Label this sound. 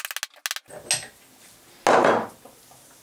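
hammer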